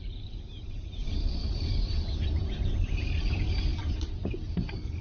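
Outdoor ambience of many small high chirps from birds and insects over a steady low rumble, with one sharp click about four seconds in.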